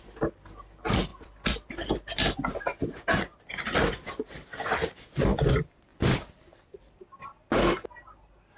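Cardboard packaging and its paper and plastic wrapping being handled as a headset is unboxed: a string of short, irregular rustles, crinkles and scrapes, with one louder rustle near the end.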